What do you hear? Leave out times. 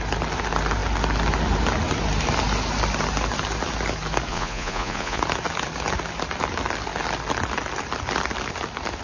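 Steady rain falling and pattering on surfaces, a dense hiss full of individual drop strikes.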